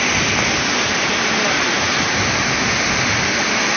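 A tall waterfall pouring down a rock face onto boulders: a steady, unbroken rush of falling water.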